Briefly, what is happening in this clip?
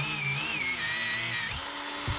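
Small high-speed power tool running on wood.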